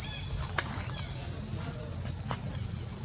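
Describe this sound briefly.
Steady, high-pitched chorus of forest insects, unbroken throughout.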